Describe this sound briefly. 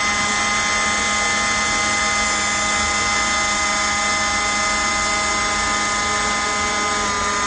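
Small CNC router carving a block of white foam, its spindle whining steadily with several fixed tones.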